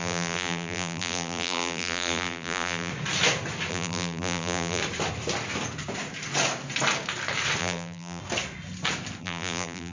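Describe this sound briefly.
An indistinct, muffled voice in places, under near-constant clicking and rustling from close handling.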